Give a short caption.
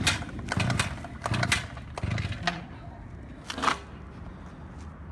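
About seven short clattering knocks at irregular intervals, over a faint steady background.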